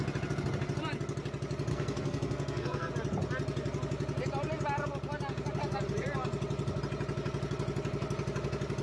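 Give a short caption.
Small engine of a motorized outrigger boat running steadily at an even speed, with brief faint voices over it now and then.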